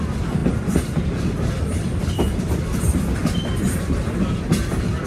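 A passenger train running along the track, heard from aboard: a steady low rumble of the wheels on the rails, with irregular clicks and knocks and a couple of brief faint squeaks.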